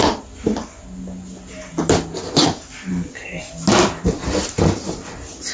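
A cardboard box being handled as packing tape is peeled off it: a series of about six short, sharp scrapes and knocks of tape and cardboard, the loudest about three and a half seconds in.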